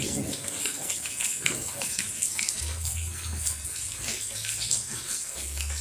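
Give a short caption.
Heavy rain falling and dripping off a patio roof, with many close drips.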